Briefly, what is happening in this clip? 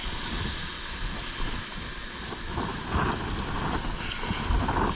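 Wind buffeting the microphone over the wash of breaking surf on a beach.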